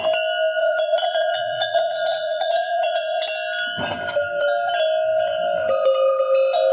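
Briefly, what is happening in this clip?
Handmade metal goat bells on leather straps shaken by hand, clanging rapidly and ringing together in several notes.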